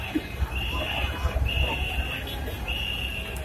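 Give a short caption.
High-pitched chirping.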